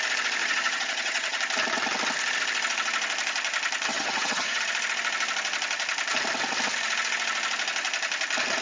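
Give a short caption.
Enjomor 6cc single-cylinder hit-and-miss model petrol engine running with its governor spring shortened.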